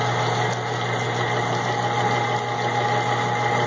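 Mount Baker ore-milling system running steadily: a constant motor hum with the shaker table vibrating and water washing the ground ore slurry across its deck.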